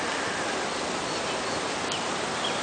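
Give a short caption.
Horse cantering on a sand arena: soft, muffled hoofbeats.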